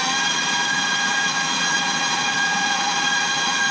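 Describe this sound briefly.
LDpower 2305 2600kv brushless FPV racing motor spinning a Crazy Pony 5052 propeller on a thrust test stand, a steady whine made of several pitched tones.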